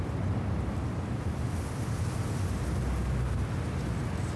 Contención Island Day 35 inner west - Walking to the sounds of Contención Island Day 35 Monday February 8th
The Poplars
East wind
blowing snow
what is traffic noise
what is the wind
A tracery of dead ivy
laces the tree trunks
The wall pillar
leans out at an angle
8 February 2021, 09:21